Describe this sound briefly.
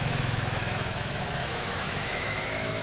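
Steady low rumble of road traffic with a hiss above it, going on without a break.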